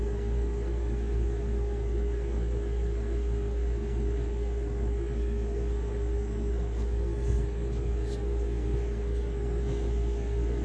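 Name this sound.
drill press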